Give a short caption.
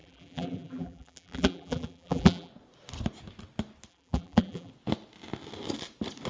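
Large knife cutting through clear plastic wrap and tape on a cardboard box: irregular crackling and tearing of the plastic film, broken by sharp snaps.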